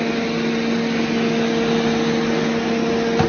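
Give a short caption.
Roborock S5 robot vacuum running a spot clean on carpet, its suction fan and brushes making a steady whirring hum, believed to be on medium suction.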